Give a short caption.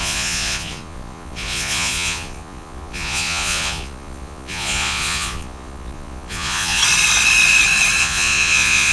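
Hobby servo motors of a small wheeled robot whining as they drive it, running in stop-and-start spells.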